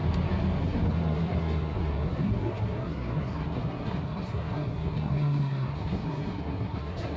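Scania K230UB single-deck bus heard from inside the saloon, its rear-mounted five-cylinder diesel engine and driveline running as it travels. The engine note drops and the sound grows quieter through the second half as the bus slows.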